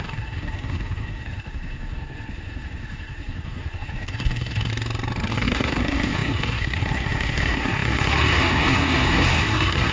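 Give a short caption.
Suzuki ATV engine idling low and steady at a stop.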